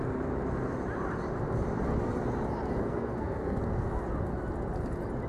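Busy city street ambience: a steady wash of traffic noise with the voices of passers-by mixed in.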